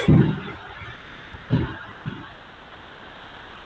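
A man coughing: one loud cough just after the start, a second cough about a second and a half later, and a faint short one after it.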